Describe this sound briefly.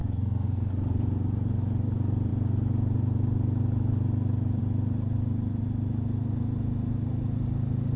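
Motorcycle engine running steadily while under way.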